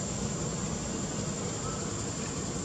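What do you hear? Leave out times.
Low, steady engine rumble like a motor vehicle running nearby.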